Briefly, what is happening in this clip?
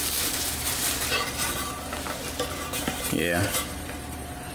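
Clear plastic wrap rustling and crinkling as removable grill plates are unwrapped and handled, with light knocks of the plates.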